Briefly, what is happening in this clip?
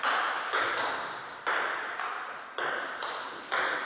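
Table tennis rallies: the ball clicking back and forth between bats and table in quick succession, each hit ringing on in the hall.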